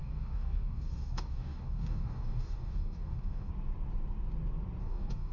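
Cabin noise inside a slowly moving 2022 Jeep Grand Cherokee L: a steady low rumble of road and engine noise from its 3.6-litre V6, with a few short sharp clicks.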